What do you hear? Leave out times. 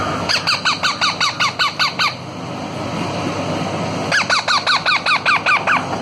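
Indian ringneck parakeet chicks giving rapid, repeated begging calls while being hand-fed. They come in two runs of about a dozen short, downward-sliding squawks.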